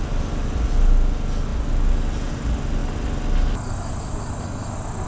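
A loud, uneven low rumble that stops suddenly nearly four seconds in, giving way to an insect's steady high buzzing trill.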